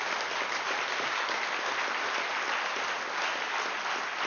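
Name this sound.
applause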